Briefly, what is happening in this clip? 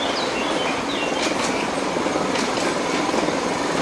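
Miniature railway train, a small locomotive pulling passenger carriages, running along the track with a steady rumble that slowly grows louder as it approaches.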